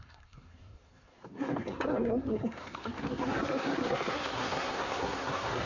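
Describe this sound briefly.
A cast-iron high-level cistern with a bell siphon flushing into a toilet pan.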